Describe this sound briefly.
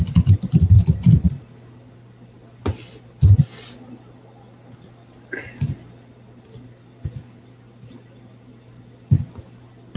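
Typing on a computer keyboard.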